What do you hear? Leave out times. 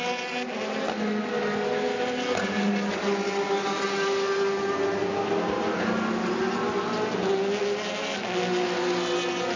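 Endurance race cars, prototypes and GT cars, running through a curve one after another. Their engines overlap without a break and keep rising and falling in pitch.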